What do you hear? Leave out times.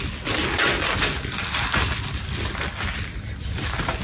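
Paper wrapping crinkling and rustling as it is pulled off a handbag by hand, with a few sharper crackles among a faint rustle.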